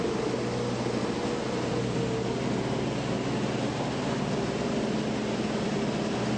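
Boat engine running at a steady cruising speed inside a brick canal tunnel: a constant low hum under a broad, even rushing noise.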